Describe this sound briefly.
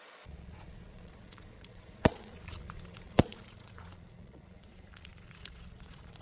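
A car tyre slowly rolling over and crushing plastic drink bottles and other plastic objects: a string of sharp cracks, snaps and crunching.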